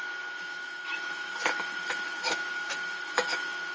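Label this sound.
metal handling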